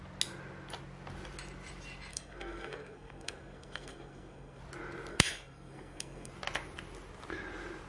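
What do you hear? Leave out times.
Scattered small clicks and knocks of hard plastic and metal parts being handled: a CNC axis carriage and its cable drag chain being worked on an aluminium rail.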